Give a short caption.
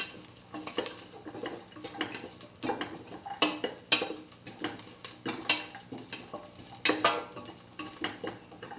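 Onion, garlic and shallot pieces sizzling in oil in a stainless steel pan while being stirred, with a utensil knocking and scraping on the metal in frequent sharp clicks.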